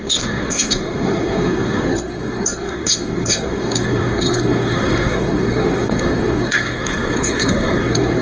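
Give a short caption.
Tiny screws being turned out of the side plate of an all-metal RC retract: scattered short, high-pitched squeaks and clicks of metal on metal, some in quick runs.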